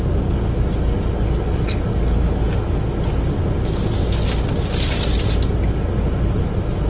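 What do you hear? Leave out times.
Steady low rumble of a car running while parked, heard inside the cabin.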